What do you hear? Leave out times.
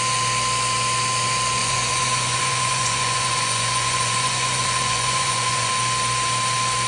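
Small cooling fan on a Cetus3D 3D printer's extruder head running steadily: an even whir with a constant high whine and a low hum.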